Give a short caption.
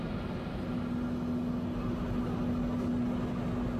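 DH TECH multi-station flexographic printing press for flexible packaging film, running: a loud, steady machine din with a constant low hum.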